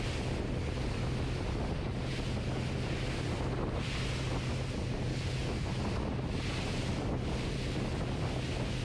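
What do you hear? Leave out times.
Mercury 115 Pro XS outboard running at planing speed with a steady drone, under heavy wind buffeting on the microphone and the rush of water.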